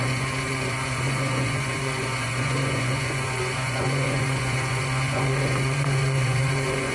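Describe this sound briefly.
A steady low hum with fainter higher tones over it, broken by a few short clicks.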